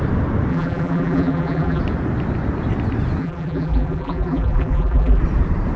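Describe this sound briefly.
Wind rushing over the microphone on an exposed mountain summit, a steady low rumble. Faint short high chirps sound through it.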